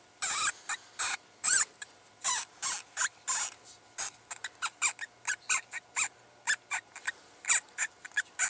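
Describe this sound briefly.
Predator call playing a prey-in-distress sound.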